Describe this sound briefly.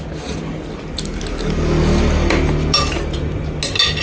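Metal spoon stirring through a ceramic bowl of noodle soup.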